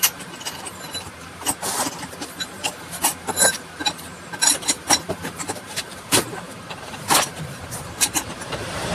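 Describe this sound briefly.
Irregular metallic clicks and clinks of a screwdriver working at a scooter's rear drum brake cable adjuster and brake arm.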